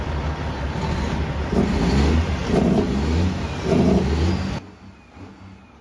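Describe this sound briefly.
Semi-truck diesel engine running loudly.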